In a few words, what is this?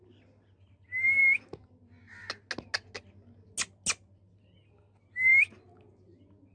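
parakeet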